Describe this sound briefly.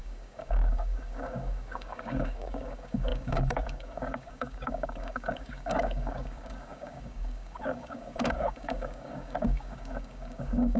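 Underwater recording.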